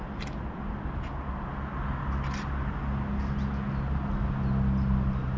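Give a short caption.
A train in the station running with a steady low hum that slowly grows louder, with a few short clicks over it.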